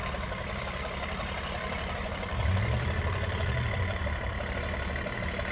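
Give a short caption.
MAN TGS 8x8 trial truck's diesel engine running under load as the truck climbs a steep dirt slope.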